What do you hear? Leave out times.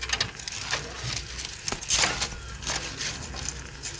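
Rabbit biting and chewing banana leaf: irregular crisp crunches and tearing clicks, in uneven clusters.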